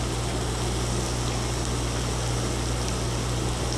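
Steady background hiss with a low, even hum underneath, unchanging throughout and with no distinct events.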